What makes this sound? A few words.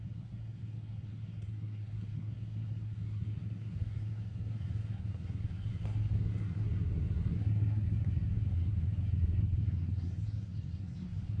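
circular saw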